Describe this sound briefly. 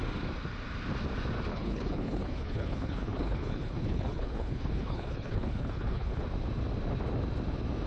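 Motorcycle under way on a road: the engine runs steadily, mixed with a constant rush of wind and road noise.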